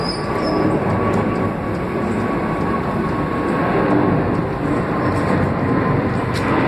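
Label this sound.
background rumble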